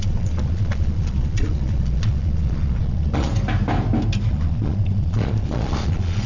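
Pickup truck engine idling steadily, with scattered knocks and clicks as hounds are handled at the truck's dog box.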